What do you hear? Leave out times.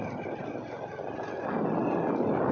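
A vehicle's engine runs while it drives along a rough dirt track.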